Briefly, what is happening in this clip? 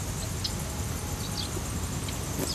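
Outdoor ambience: a steady low rumble under a thin, steady high hum.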